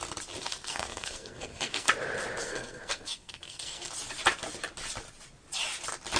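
Glossy paper pages of a CD lyric booklet being turned one after another, with soft rustles and small flicks of paper, and a sharper click near the end.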